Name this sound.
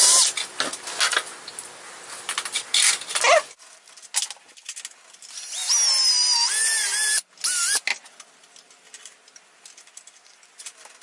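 cordless drill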